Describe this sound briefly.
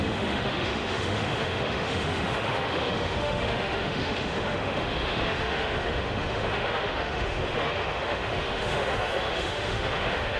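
Union Pacific intermodal freight train's container and flat cars rolling past, a loud steady rumble of steel wheels on rail with a continuous clickety-clack of wheels over rail joints.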